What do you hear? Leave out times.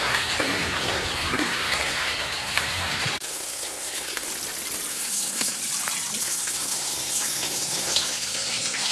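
Water running and trickling into a garden pond, a steady noisy wash.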